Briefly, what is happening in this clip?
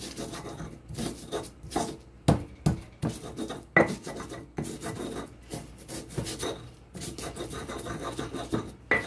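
Stone pestle grinding and crushing shallots and garlic in a stone mortar (Indonesian cobek and ulekan). Irregular rasping and rubbing of stone on stone, with frequent sharp knocks as the pestle strikes.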